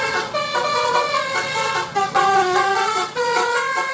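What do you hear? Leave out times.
Telolet horn on an Indonesian tour bus playing a quick tune of stepped, changing notes.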